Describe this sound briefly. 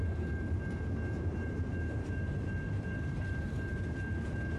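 Freight train's cars rolling past: a steady rumble of steel wheels on rail with a continuous high-pitched tone over it.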